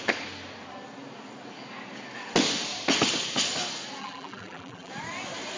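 Barbell loaded to 135 lb with rubber bumper plates dropped onto the gym floor: one heavy crash about two and a half seconds in, then a few quick bounces over the next second. A sharp clank just before, near the start.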